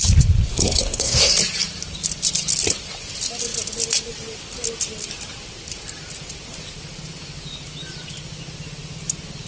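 Sharp clicks, rustles and soft thumps of fish and a wet cast net being handled beside a plastic basket, busiest in the first three seconds, then faint scattered crackling as the net is picked through by hand.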